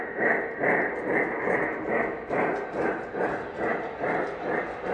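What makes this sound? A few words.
model train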